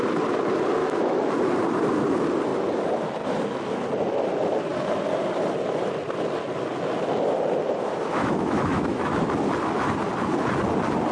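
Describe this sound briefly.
Cruise boat underway in a rough sea: a steady engine drone mixed with rushing water and wind.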